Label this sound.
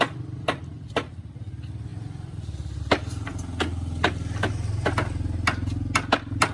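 hammer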